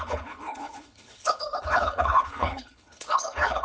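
Male turkey gobbling in its cage, three gobbles about a second and a half apart.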